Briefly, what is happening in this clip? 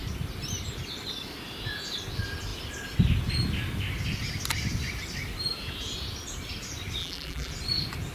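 Small songbirds chirping and twittering in many short calls and trills throughout, over a steady low background noise.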